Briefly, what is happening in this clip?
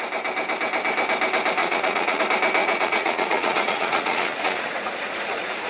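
Heavy quarry machinery: a New Holland Kobelco E305C tracked excavator's diesel engine and hydraulics working over a rock pile, with rock clattering.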